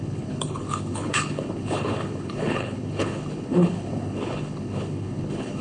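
Close-up chewing of a crunchy namkeen mix of flattened-rice chivda and chana, soft irregular crunches, with one sharp click about one and a half seconds in.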